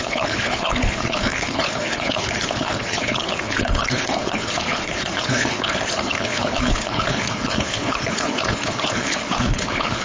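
Bernese mountain dog licking frozen yogurt from a cup held to his mouth: quick, irregular wet lapping and smacking sounds, several a second.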